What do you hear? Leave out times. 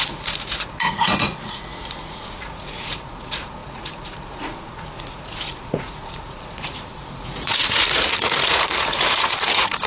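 A knife scraping sauce onto toasted whole-wheat bread.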